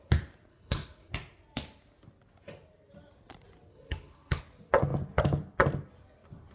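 Quick footsteps on a hard hallway floor, about two steps a second, then a cluster of louder knocks and thuds about four and a half seconds in.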